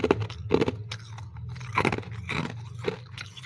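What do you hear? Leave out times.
Refrozen freezer frost chunks being bitten and chewed close to the microphone: dense, crackly crunches.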